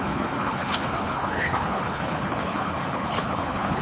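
Steady outdoor background rumble, with a faint, high, rapidly pulsing trill lasting about two seconds in the first half.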